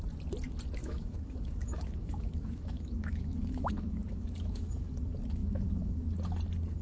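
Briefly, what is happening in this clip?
Lake water bubbling at the shore's edge: many small, irregular bubbling pops and gurgles over a low steady rumble.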